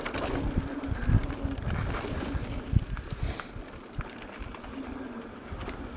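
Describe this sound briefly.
Mountain bike riding fast down a dirt trail: tyres rolling with a steady hum, wind buffeting the microphone, and the frame and parts knocking and rattling over bumps, with a few louder jolts.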